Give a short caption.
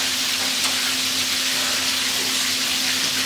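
Frog legs frying in hot grease: a steady sizzle, with a faint low hum running under it.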